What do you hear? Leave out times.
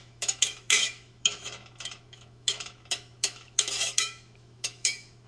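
Metal spoon stirring melted candle wax in a metal pot, clinking and scraping against the sides in quick, irregular strokes to dissolve the dye. A steady low hum runs underneath.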